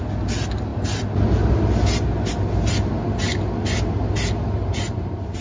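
Aerosol can of Rust-Oleum undercoating spraying: a longer hiss at the start, then short bursts about twice a second, over a low steady hum.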